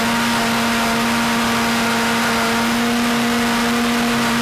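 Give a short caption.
Optimum 9200 high-speed blender running on high with a jug of almonds and water.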